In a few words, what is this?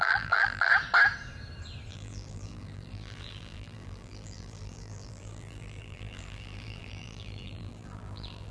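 bird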